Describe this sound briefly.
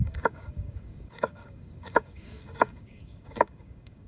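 Chef's knife slicing a green bell pepper and knocking on a wooden cutting board.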